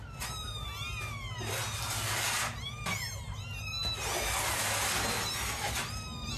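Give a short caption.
Kittens mewing: many short, high-pitched calls that rise and fall, coming thick and fast, mixed with short bursts of noise.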